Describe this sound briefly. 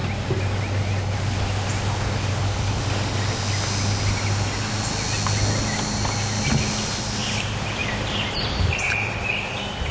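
Outdoor garden ambience with a steady low hum.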